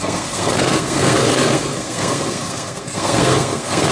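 Domestic sewing machine running and stitching a seam through fabric, its speed rising and falling in several surges.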